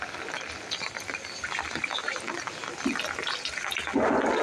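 Rain falling on a wet concrete rooftop, with scattered small splashes and drips as bare feet move through the puddles. About four seconds in, a louder rush of water lasts about half a second.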